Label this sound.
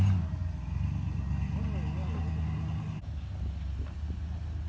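off-road vehicle engine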